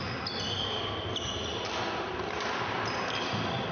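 Sports-hall din of badminton play: sneakers squeaking on the wooden court floor in short high squeals, with a couple of sharp racket hits on a shuttlecock about two seconds in.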